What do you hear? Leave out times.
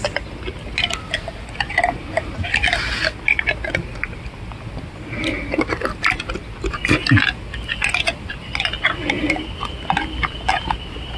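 A dog chewing and gnawing on a hard object, with irregular sharp crunches and clicks from its teeth.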